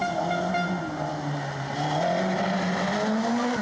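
Rally car engine revving hard on a special stage, its pitch climbing and falling with throttle and gear changes, with a clear drop near the end as the driver lifts or shifts down.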